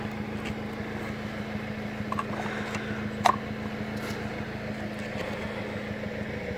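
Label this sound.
room hum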